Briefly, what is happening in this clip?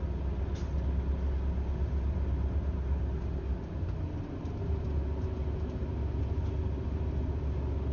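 Cabin sound of a 2001 Orion V transit bus under way.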